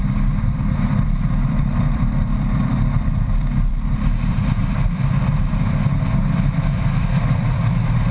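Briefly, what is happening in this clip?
Motorcycle riding at a steady road speed: a continuous rush of wind across the bike-mounted microphone, with the engine's drone underneath.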